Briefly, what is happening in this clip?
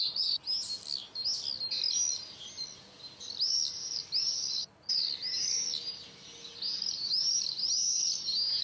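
A flock of swifts screaming in flight.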